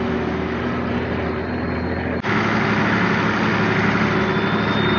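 Four-wheel-drive's engine running steadily as it drives through soft sand, a low hum under road noise that changes abruptly in level twice.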